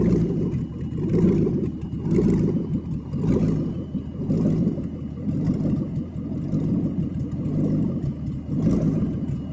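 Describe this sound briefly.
A 2007 Corvette's 6.0 L LS2 V8, out of the car and run on a test stand, idling steadily.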